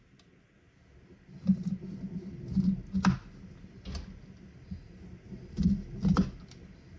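Kitchen knife halving peeled lemons, the blade knocking through onto a plastic cutting mat. Several irregular knocks start about one and a half seconds in, the sharpest two about three seconds apart.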